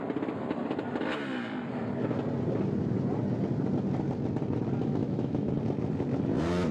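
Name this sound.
motorcycle engine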